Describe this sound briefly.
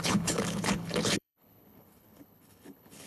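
Hands squishing and kneading slime, making a dense run of small sticky pops and crackles.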